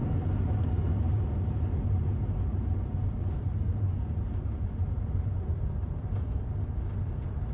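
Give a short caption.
Cabin noise of a Boeing 747-400 landing: a steady low rumble of engines and airflow.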